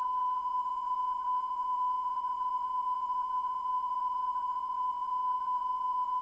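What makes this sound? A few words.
test tone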